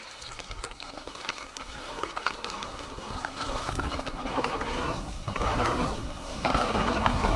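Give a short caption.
Mountain bike (Canyon Torque CF 9) descending a dirt trail: a steady rumble and rattle of knobby tyres and the bike over rough ground, mixed with wind noise on the microphone, and several short breaks in the noise.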